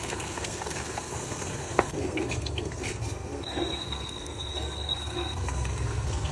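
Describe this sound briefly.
A thin tomato and onion masala bubbling at a simmer in an aluminium pot, with a few light knocks.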